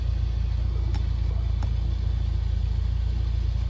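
UAZ Patriot SUV's engine idling steadily as a loud low hum, with a few light clicks over it.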